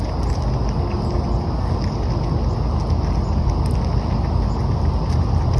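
Steady high-pitched insect chorus over a low outdoor rumble, with a few faint scattered clicks.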